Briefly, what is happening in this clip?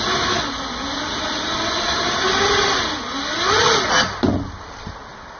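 DIY quadcopter's brushless motors and propellers whirring, the pitch rising and falling unevenly as the throttle changes, during a failed lift-off attempt.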